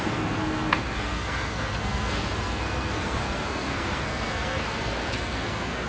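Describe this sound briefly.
Steady rumble of a car and road traffic heard from inside the car's cabin, with a few faint clicks.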